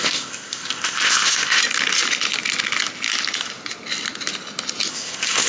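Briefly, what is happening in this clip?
Plastic packaging crinkling and rustling as it is handled to unwrap nail polish bottles.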